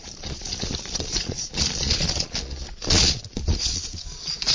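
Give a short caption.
Handling noise from a handheld camera rubbing and knocking against things close to its microphone.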